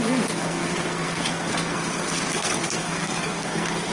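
Water pouring from a fish lift's trap chute and splashing into a holding tank, a steady rushing noise with a low, steady hum underneath. A few sharp knocks come through, about half a second, a second and a half and nearly three seconds in.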